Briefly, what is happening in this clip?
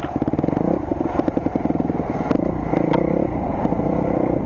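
Enduro motorcycle engine running at low trail speed, heard from on board, its pitch rising and falling a little with the throttle.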